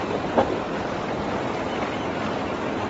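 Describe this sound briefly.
Steady wash of sea waves and wind along a rocky breakwater.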